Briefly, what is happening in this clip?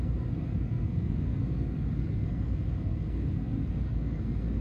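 Steady roar inside the cabin of a Boeing 737-800 on approach, from its CFM56 turbofan engines and the air rushing past the fuselage, heard from a seat over the wing.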